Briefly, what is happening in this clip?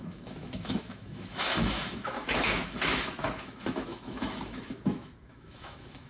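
Leather duffel bags being handled and set down: rustling and scuffing of the leather body and straps.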